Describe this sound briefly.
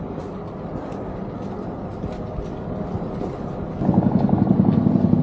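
A steady low rumble.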